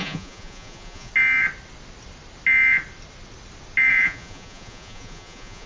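Emergency Alert System end-of-message data bursts played through a television speaker: three short, shrill warbling bursts about 1.3 seconds apart, marking the end of the required monthly test.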